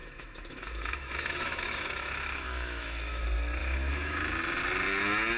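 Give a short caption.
Two-stroke Yamaha DT trail motorcycle being ridden.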